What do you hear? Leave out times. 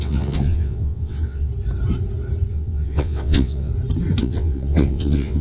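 A pug licking and nibbling at its paw: irregular small wet clicks and scratchy ticks, over a steady low hum.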